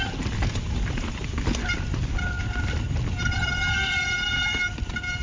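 Mountain bike disc brakes squealing on wet rotors, in several on-and-off steady high-pitched squeals, the longest about a second and a half, as the brakes are dragged down a slippery descent. Beneath them runs a steady low rumble of tyres and wind.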